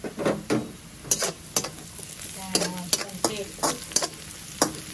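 Metal slotted spatula scraping and knocking against a stainless honeycomb wok as sliced onions are stir-fried. About a dozen sharp clicks of metal on metal sit over a steady sizzle of frying.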